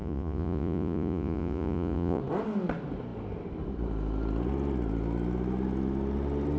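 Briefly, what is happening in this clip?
Kawasaki Ninja 1000's inline-four engine running under way.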